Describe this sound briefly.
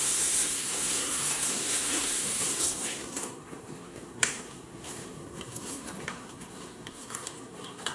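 Kitchen tap running into a stainless-steel sink as coffee grinder parts are rinsed.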